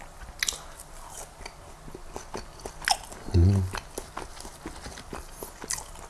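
A man chewing McDonald's french fries close to the microphone, with many small crisp clicks of biting and chewing. About three and a half seconds in he gives a short, pleased hum, "mm".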